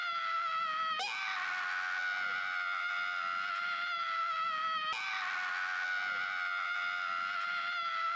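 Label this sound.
scream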